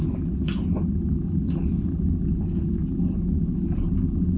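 A steady low rumbling hum in the cabin, with a few faint wet clicks and smacks of a person chewing a chicken sandwich.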